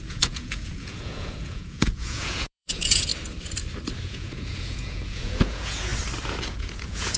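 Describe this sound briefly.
A handful of thin metal tent pegs clinking and jingling, with scattered sharp clicks from the metal and the strap buckle as a tent corner is staked out.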